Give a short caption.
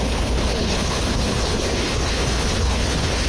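Steady rushing of an artificial rockwork waterfall and the water running below it, a constant loud hiss with no break.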